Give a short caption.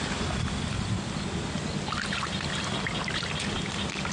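Hands splashing and squelching in shallow muddy paddy water while grabbing fish, in short irregular bursts, with a few sharp clicks.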